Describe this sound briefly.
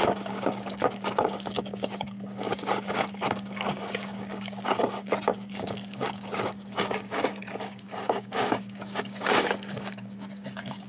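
A dog eating a soft chicken-and-rice meal from a plastic bowl: irregular wet smacks, licks and clicks of mouth and teeth against the bowl.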